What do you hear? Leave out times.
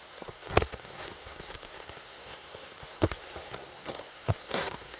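Footsteps on a stage floor as a woman walks forward across the stage.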